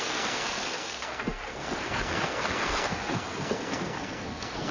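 Loud, steady rushing noise of wind and water.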